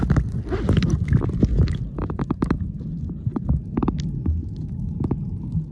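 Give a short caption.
Underwater sound picked up by a camera submerged while snorkeling: a continuous muffled low rumble of water moving over the camera, with scattered sharp clicks and pops.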